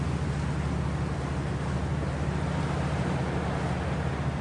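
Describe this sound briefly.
Boat engine running steadily, a low even drone over a steady hiss.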